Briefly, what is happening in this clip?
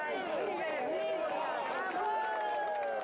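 A crowd of spectators calling and shouting over one another, many voices overlapping with no clear words.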